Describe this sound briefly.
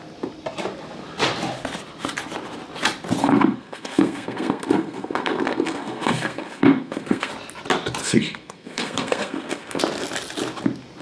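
Cardboard microphone packaging being handled: a white inner box slid out of its printed sleeve and turned over, with irregular papery rustles, scrapes and a few sharper taps of card against card.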